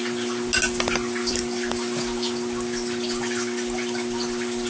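A steady low two-tone hum, with a brief clatter of sharp clinks from a glass cup about a second in and a few faint ticks after.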